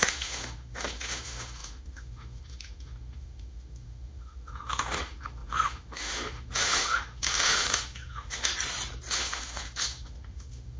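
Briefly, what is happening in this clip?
Close-up mouth sounds of eating: Flamin' Hot Cheetos being bitten and chewed.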